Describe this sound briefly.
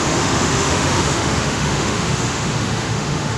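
Steady noise of road traffic, with wind on the microphone.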